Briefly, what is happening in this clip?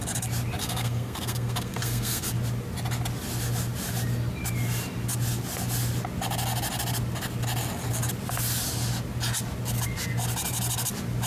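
Felt-tip marker scratching across sketchbook paper in many short inking strokes.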